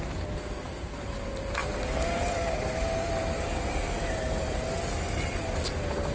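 Small electric motor and gearbox of a 1/12-scale WPL C24 RC crawler whining as it creeps along, the pitch wavering gently up and down. A short click about one and a half seconds in.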